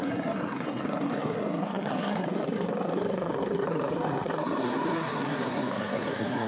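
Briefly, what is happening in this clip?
Distant drone of racing powerboat engines mixed with a helicopter's rotor and engine, running steadily with slow glides in pitch.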